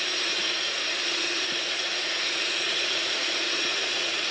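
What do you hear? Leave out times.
Electric mixer running steadily with a constant motor whine, beating instant coffee, sugar and hot water into a thick cream.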